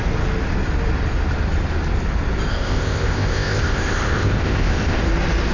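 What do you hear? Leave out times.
Steady road traffic noise, heaviest in the low end.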